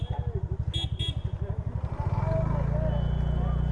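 TVS Ntorq 125 scooter's single-cylinder engine running at near-idle with a rapid, even pulse while the scooter creeps along at walking pace, then smoothing into a steady hum a little past halfway as the throttle opens. Two short high-pitched beeps about a second apart near the start.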